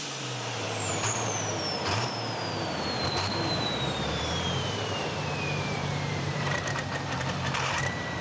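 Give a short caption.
Ford pulling tractor's engine running hard under load as it drags the weight-transfer sled down the dirt track.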